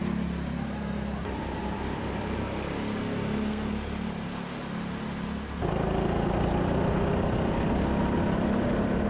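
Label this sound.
go-kart engine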